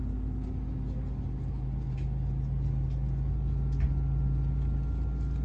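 Steady low drone inside an Airbus A319 cabin beside the wing, from the jet engines at idle and the cabin air system during pushback or the start of taxi. The hum grows slightly stronger about halfway, and there is a faint knock about three and a half seconds in.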